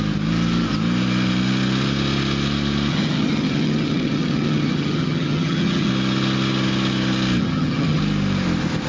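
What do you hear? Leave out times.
Off-road vehicle engine running hard under changing throttle. Its pitch climbs and falls again and again, with several sharp drops where the revs fall away before it pulls up again.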